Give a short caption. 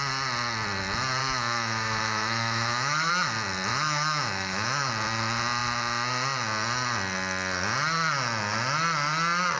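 Chainsaw cutting through a large tree trunk in a felling cut behind the notch. The engine's pitch rises and falls over and over as the chain bites into the wood and frees up again.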